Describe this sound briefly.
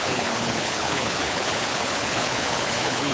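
Imose Falls (Imose-no-taki) waterfall rushing: a loud, steady, even hiss of falling water.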